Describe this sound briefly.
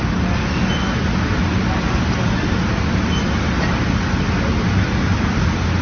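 A steady low mechanical hum over even background noise, unchanging throughout, with no distinct knocks or clicks.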